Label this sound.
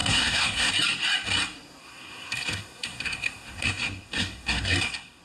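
hacksaw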